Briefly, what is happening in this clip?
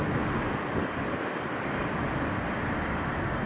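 Boeing 777 freighter's GE90 turbofan engines running at taxi power: a steady, low-pitched jet engine noise with a faint hum.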